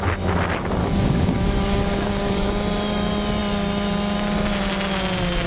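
DJI Phantom quadcopter's motors and propellers whining steadily in flight, heard close up from the camera on board; the pitch sags briefly near the end as the drone manoeuvres.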